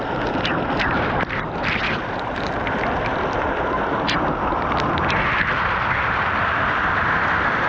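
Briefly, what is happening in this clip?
Waterfall water pouring down right onto the microphone, a dense, loud rush.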